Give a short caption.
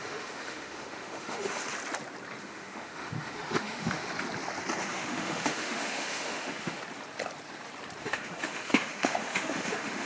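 Fish splashing and churning the water surface as a school of jacks chases mullet: a steady hiss of disturbed water broken by many sharp splashes.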